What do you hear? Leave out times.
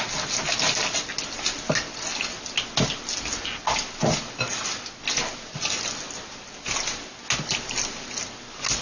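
Bare hands squishing and turning raw chicken breast fillets coated in oil and spices in a glass bowl, making a run of irregular wet squelches.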